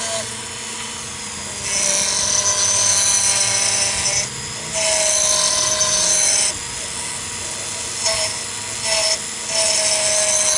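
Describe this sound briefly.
Hand checkering tool cutting lines into a wooden 1911 grip panel.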